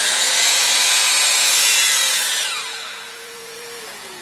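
Miter saw with a red blade cutting a 45-degree miter through a mango-wood board, loud for the first two and a half seconds. As the cut ends the motor runs free with a steady whine, which falls in pitch near the end as it spins down.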